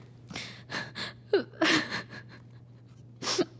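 A woman sobbing: a run of short, sharp gasping breaths with a few brief catches of voice between them.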